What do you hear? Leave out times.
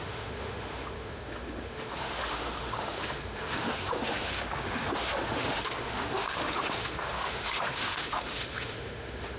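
Outdoor shoreline ambience: wind buffeting the microphone over gentle water at the water's edge.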